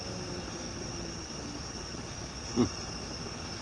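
Steady rushing of a gas fire pit's flame with crickets chirping in a constant high band behind it, and one short gliding sound just before the three-second mark.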